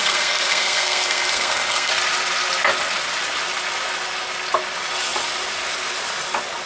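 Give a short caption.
Hot masala sizzling in a nonstick pan as boiled kidney beans and their cooking water are poured in, the sizzle gradually dying down.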